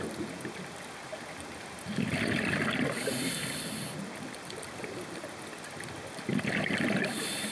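Scuba breathing through a regulator, heard underwater: a burst of bubbling exhaust on each exhale, then a hissing inhale, twice, about four to five seconds apart.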